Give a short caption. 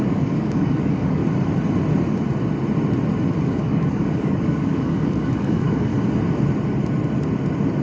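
Jet airliner cabin noise heard from a window seat over the wing during descent: a steady, low rumble of engine and airflow with a faint steady whine.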